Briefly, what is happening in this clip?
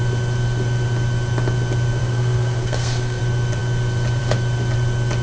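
Steady low electrical hum, with a few faint ticks of a pen writing on a tablet.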